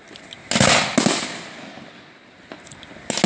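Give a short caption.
Fireworks exploding: two pairs of sharp bangs.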